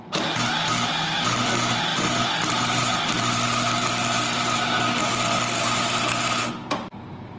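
Electric arc welder laying one continuous bead on steel, a steady crackling buzz with a low hum, starting just after the beginning and cutting off suddenly about a second before the end.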